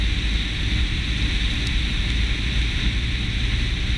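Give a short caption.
Motorcycle engine running at a steady road speed, under heavy wind noise rushing over the microphone.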